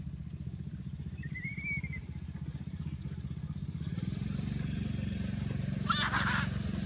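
Small engine of a youth quad (ATV) running steadily as it is ridden across grass, growing louder from about four seconds in as it comes closer. A child's short high call sounds near the end.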